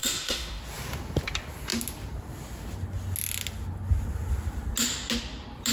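Click-type torque wrench tightening connecting-rod cap bolts to 75 Nm: a series of sharp metallic clicks, several in close pairs, as the wrench breaks over at the set torque and its ratchet is swung back between pulls.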